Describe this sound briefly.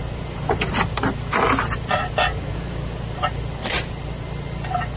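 Sharp clicks and knocks of hands working a perforated metal gutter guard at the lip of an aluminium gutter.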